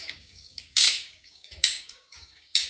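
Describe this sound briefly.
Hand-squeezed ratcheting pipe cutter clicking and snapping as its blade is worked through a plastic water pipe: a series of sharp, irregular clicks.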